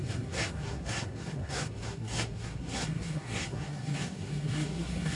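Small hand saw cutting through a live bougainvillea trunk, rasping back and forth at about three strokes a second.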